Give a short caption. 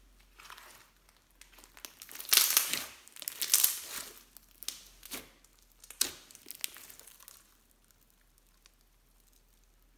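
Fluffy slime packed with foam beads being kneaded, stretched and squeezed by hand.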